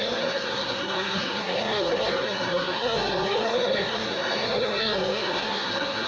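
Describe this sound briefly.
Rice threshing machine running under load as rice sheaves are fed into its drum: a loud, steady mechanical noise.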